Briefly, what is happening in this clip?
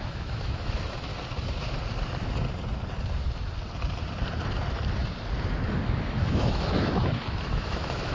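Wind rushing and buffeting over the microphone of a skier's camera during a fast descent, mixed with the hiss and scrape of skis on packed snow that swells with each turn.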